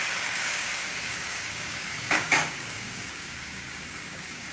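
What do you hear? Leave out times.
Hot tempering oil in a frying pan sizzling loudly as water is poured in, the hiss dying down steadily as the water takes up the heat.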